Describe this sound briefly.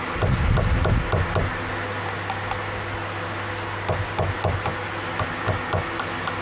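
Electric bass plugged into an amplifier, with a steady mains hum, while a metal screwdriver taps the pickups' pole pieces, the taps coming through the amp as short runs of sharp clicks and knocks: the check that the newly fitted pickups and wiring work.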